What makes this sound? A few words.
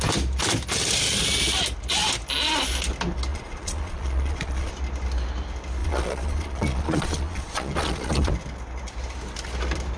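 cordless drill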